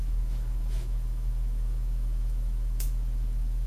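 Steady low electrical hum, with a faint computer mouse click about a second in and a sharper one about three seconds in.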